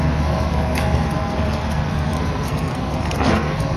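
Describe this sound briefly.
Steady low rumble of city street traffic, with a vehicle engine running nearby.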